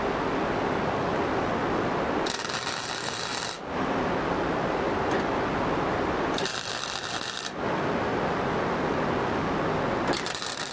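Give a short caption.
A flux-core wire welder laying four short tack welds on a steel-tube go-kart frame.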